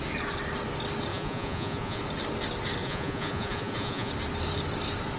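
Dove blender pen's brush tip scratching softly across watercolour cardstock in quick, short, repeated strokes, blending and lifting water-based marker colour to lighten it.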